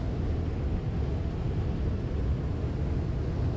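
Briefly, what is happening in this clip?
Monsoon-swollen waterfall and river in fast flow: a steady, loud rush of water, heaviest in the low rumble.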